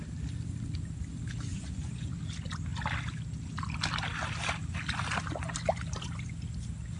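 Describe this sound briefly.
Kubota RT140 DI single-cylinder diesel engine idling steadily with a low hum.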